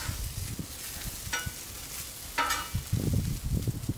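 Asparagus, green beans and scallions sizzling on a Blackstone flat-top griddle. A metal spatula scrapes across the steel top three times as the vegetables are turned.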